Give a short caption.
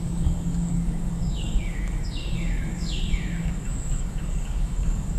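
Forest ambience: a steady high insect drone over a steady low rush.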